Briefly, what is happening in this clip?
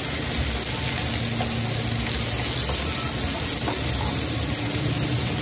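Marinated meat slices sizzling steadily on an electric grill plate, with a few sharp clicks of metal tongs against the plate as the pieces are turned.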